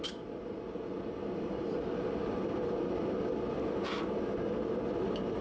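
Wire brush scrubbing scale off a glowing hot steel blank on the anvil: two quick strokes at the start. Then a steady low hum with a light clink of tongs about two-thirds through and a sharp click near the end.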